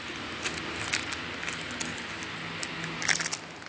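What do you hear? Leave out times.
A Shih Tzu chewing and mouthing a plastic cracker wrapper: irregular crinkles and clicks of the plastic throughout, over a steady low hum.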